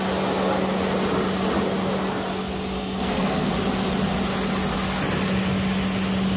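AVA Evolution P70 electric pressure washer running and spraying: a steady motor hum under the hiss of the water jet, cutting off suddenly at the very end.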